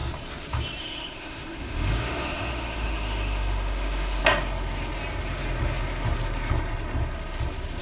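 Mercedes-Benz W123 sedan's engine running with a low, steady rumble that comes in about one and a half seconds in as the car moves off. A single sharp knock sounds about halfway through.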